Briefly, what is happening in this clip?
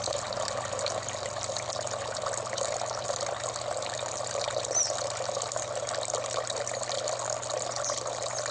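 Steady trickling, running-water noise over a low steady hum, with a few faint short high chirps now and then.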